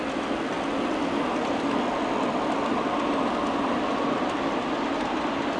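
Large-scale model train rolling past on its track: a steady rumble of wheels on rails and running gear, holding an even level throughout.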